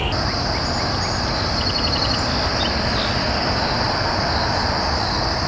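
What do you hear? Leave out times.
Evening insect chorus of crickets trilling steadily.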